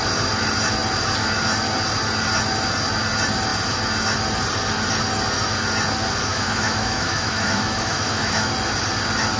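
CNC mill's spindle running steadily while the cutter machines counterbores into billet aluminium under flood coolant. A constant high whine sits over the hiss of the coolant spray.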